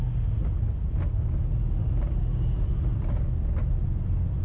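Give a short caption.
Cabin noise of a 1984 Daihatsu Hijet 1000 on the move: its small three-cylinder engine runs steadily under a heavy low rumble of engine and road noise. There are a few brief knocks from the cabin along the way.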